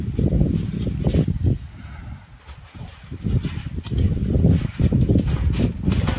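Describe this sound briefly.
Wind buffeting the microphone outdoors.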